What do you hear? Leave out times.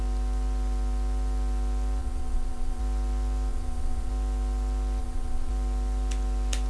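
Steady electrical mains hum from the recording setup, with a few sharp computer-keyboard key clicks.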